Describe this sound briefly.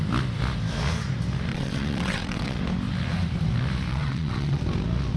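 Motocross bike engines revving hard.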